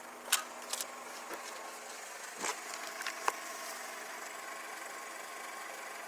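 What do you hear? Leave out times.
A steady low mechanical hum runs throughout.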